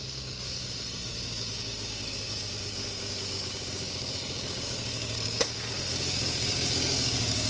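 Triumph Trident T160's 750 cc three-cylinder engine running at low revs as the motorcycle rides slowly closer, gradually growing louder. A single sharp crack sounds about three-quarters of the way through.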